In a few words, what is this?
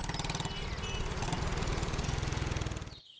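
motorcycle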